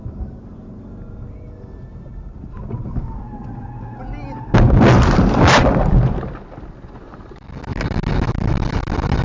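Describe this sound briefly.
Dashcam recording from a car on the road.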